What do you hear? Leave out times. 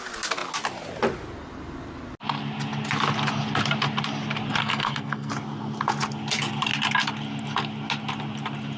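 Scattered small clicks and taps of the plastic shell and screws of a Xiaomi S10+ robot vacuum being taken apart by hand with a pry tool and a small screwdriver.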